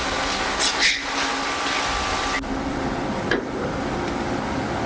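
Loud steady hiss of a boosted recording with a short breathy, whisper-like sound about a second in, presented as an EVP voice saying "we don't". A sharp click comes in the middle.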